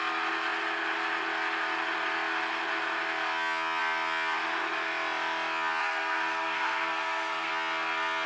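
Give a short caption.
Vibrating children's toothbrush motor buzzing steadily inside an aluminium foil takeaway tray floating on water, the thin foil carrying the buzz.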